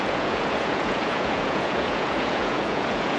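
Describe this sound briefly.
River water rushing steadily, running high with a strong current.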